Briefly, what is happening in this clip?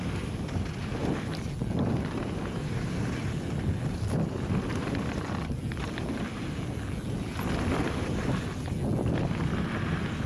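Wind buffeting the microphone as a mountain bike descends a loose gravel trail at speed, with the tyres rolling over stones and frequent short knocks and rattles from the bike over the rough ground.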